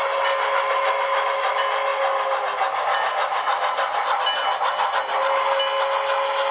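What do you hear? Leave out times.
HO scale model steam locomotive's DCC sound decoder running a train, with rapid steady chuffing.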